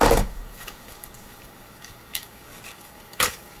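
A sharp knock on the desk about a quarter-second in, then quiet handling with two short, faint scrapes or rips as a tennis shoe is being torn apart by hand.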